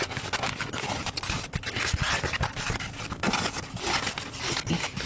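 A foam block being pushed, turned and fitted back into place under a car's dashboard, with irregular scrapes, rubs and small knocks against the plastic trim.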